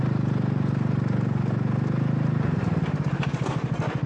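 Wolf Rugby 150cc scooter engine running steadily at a slow riding pace, a fast, even pulsing beat close to the handlebar-mounted microphone.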